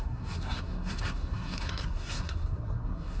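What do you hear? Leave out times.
A run of short clicks and rattles from a fishing rod and reel being handled, over a steady low rumble.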